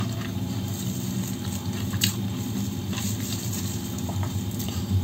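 A person chewing a mouthful of seaweed-wrapped rice sushi with the mouth closed: faint, with small wet mouth clicks every second or so over a low steady hum.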